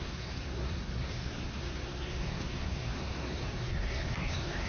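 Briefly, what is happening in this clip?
Small birds chirping and calling on and off over a steady low outdoor background, with a few sharp knocks now and then.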